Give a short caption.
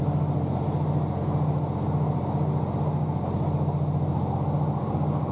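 Underfloor MAN D2876 straight-six diesel generator set of a Class 769 bi-mode train running steadily while the train travels at speed, heard inside the passenger coach above it.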